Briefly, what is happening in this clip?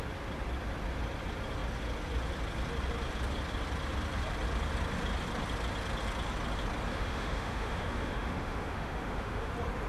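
City street ambience: a steady low rumble of traffic.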